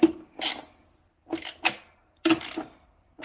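Socket ratchet clicking in about five short bursts with pauses between them, as small nuts are run down onto the studs of an oil boiler's flue adaptor.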